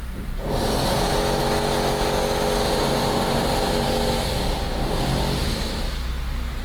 大仁街20號, 淡水區, 新北市 - Construction noise
Construction noise, Traffic Sound
New Taipei City, Taiwan, 5 January